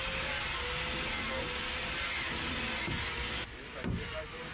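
Steady hiss of a gas torch heating a thick wooden plank to soften it for bending. It cuts off about three-quarters of the way through, followed by sharp hammer blows on a wooden wedge, the first the loudest.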